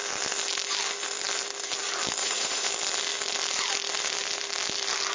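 MIG welding arc from a Tenjo Smart Mix 232 welder crackling steadily as it lays a bead with wire-fed electrode, with a steady hum underneath and a few sharper pops.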